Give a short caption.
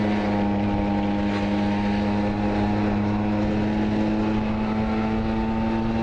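A Honda Dio AF27 scooter's small two-stroke engine running under way at a steady cruise. Its pitch creeps slowly upward.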